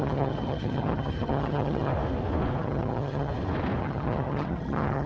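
Sport motorcycle riding at a steady speed: its engine running under a constant rush of wind over the microphone.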